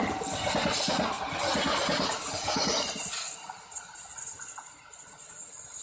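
Stainless-steel passenger coaches passing close by, wheels clattering over the rail joints, the noise dropping away sharply about two and a half seconds in as the last coach recedes. A steady high insect trill remains under the fading train.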